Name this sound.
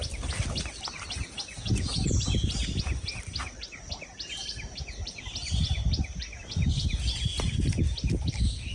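bamboo sticks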